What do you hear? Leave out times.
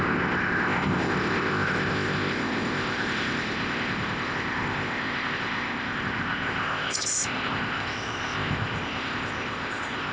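Jet airliner engines running steadily at idle.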